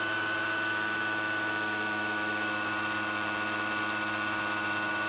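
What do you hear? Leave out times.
Model airplane's motor and propeller running steadily, heard from on board.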